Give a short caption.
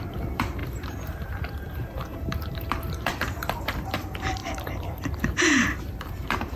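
Goldendoodle puppy working a plastic treat-puzzle toy with its nose, making faint, irregular clicks and knocks as the plastic sliders and pieces move, while it chews the treats it has found.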